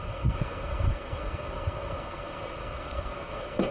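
Steady outdoor hiss of wind in the trees with a few soft low thumps in the first second. Near the end, one sharp bang from the campfire as something bursts in it.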